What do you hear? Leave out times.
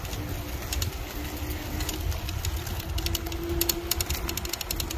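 Wind buffeting the microphone and rolling tyre noise while riding along a paved trail, a steady low rumble with scattered light clicks.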